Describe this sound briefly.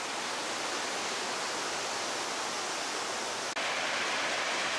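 Waterfall: a steady, even rush of falling water.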